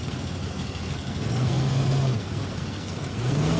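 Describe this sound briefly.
Medium-duty flatbed tow truck's engine running as the truck pulls away under load, with a steady low hum.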